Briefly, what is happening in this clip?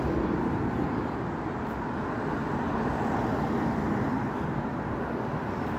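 Steady road traffic noise: vehicle engines and tyres rumbling past in slow swells.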